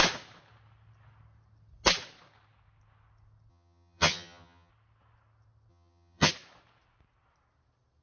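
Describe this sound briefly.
Browning Buck Mark .22 rimfire semi-automatic pistol firing seven sharp shots.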